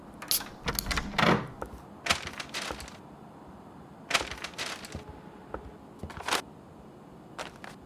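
A few scattered knocks, clicks and rustles of people handling things in a kitchen, with a longer rustle about one and a half seconds in, against quiet room tone.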